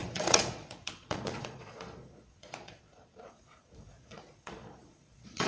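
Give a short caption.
Hands handling electrical wires and plastic connectors inside a washing machine's control panel, giving scattered, irregular knocks, clicks and rubbing against the plastic housing.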